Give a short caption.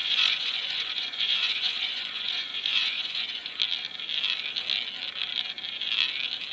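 Roulette ball rolling around the spinning wheel's track, a steady whirr that slowly fades.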